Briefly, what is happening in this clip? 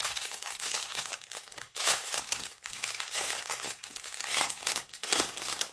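Plastic packaging of a diamond painting kit crinkling and rustling as it is handled.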